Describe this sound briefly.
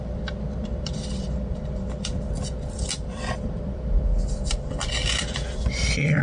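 Paper stickers being peeled from a sticker sheet and handled on a planner page: scattered short rustles and clicks over a faint steady hum.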